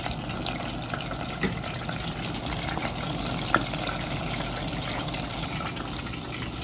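Floured sea snake pieces deep-frying in hot oil over high heat in a small tempura pot: a steady sizzle with scattered crackles, and one sharp tick about four seconds in.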